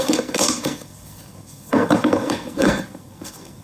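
Clicks and knocks of a dog clipper and a small plastic oil bottle being set down into the slots of a moulded plastic carry case, in two short clusters, one at the start and one about two seconds in.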